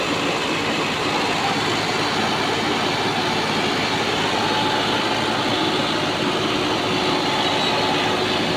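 Steady vehicle noise of tractors running in a street, with no distinct events.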